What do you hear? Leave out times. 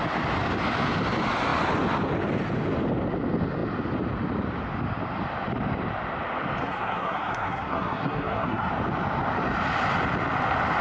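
Road traffic: cars and a minibus driving past, their tyre and engine noise swelling and fading.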